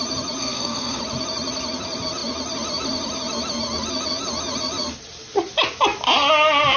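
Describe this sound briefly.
Mini portable washing machine running with a steady motor hum while water is poured into its tub.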